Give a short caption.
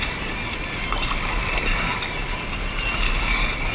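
Kayak paddling: a double-bladed paddle dipping and pulling through shallow sea water in repeated strokes, with water splashing and washing along the hull, faint overall.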